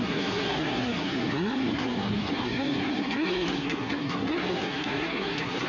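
Several motorcycle engines running together, riders blipping their throttles so the revs rise and fall over and over, overlapping.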